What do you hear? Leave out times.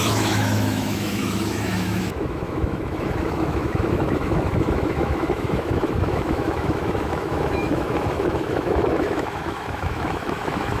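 Roadside traffic: three vehicles pass one after another over a steady engine hum.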